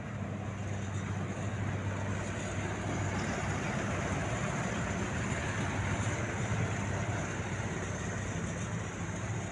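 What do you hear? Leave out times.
Combine harvester cutting wheat as it drives past: the steady run of its diesel engine and threshing machinery.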